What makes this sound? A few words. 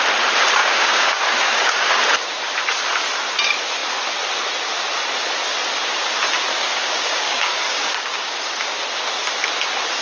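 stream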